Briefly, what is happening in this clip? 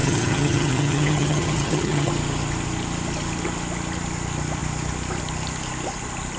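Motorcycles passing by.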